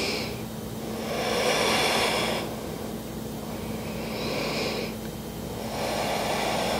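A person breathing slowly and faintly, four breaths in and out of about a second each, spaced by short pauses.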